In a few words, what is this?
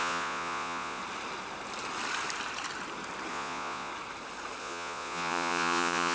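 ocean waves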